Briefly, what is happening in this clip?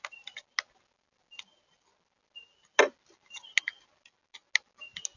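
Monk parakeets pecking and cracking seeds in a seed tray feeder: a faint, irregular run of sharp clicks and taps.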